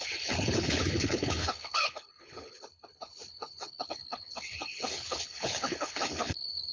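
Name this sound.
rooster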